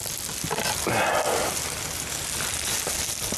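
Salmon in a foil packet sizzling on a grate over glowing charcoal briquettes, a steady hiss with scattered small crackles. A brief louder noise comes about half a second in.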